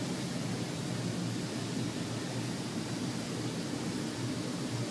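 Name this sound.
rolling mill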